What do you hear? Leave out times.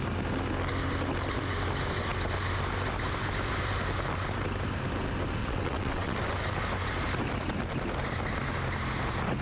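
Yamaha Super Ténéré's parallel-twin engine running steadily at highway speed through a Mivv Speed Edge slip-on exhaust, with wind rushing over the microphone.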